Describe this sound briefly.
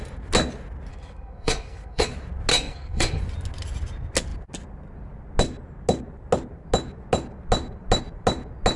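Hand hammer striking red-hot steel from an old file on an anvil.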